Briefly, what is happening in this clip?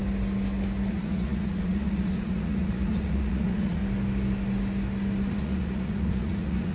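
A steady low machine hum holding one pitch, with a low rumble underneath.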